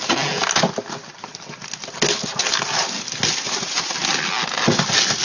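The wrapper and cardboard of a sealed box of hockey trading cards crinkling and tearing as it is opened by hand. A few sharp snaps stand out, the loudest about one and a half seconds in.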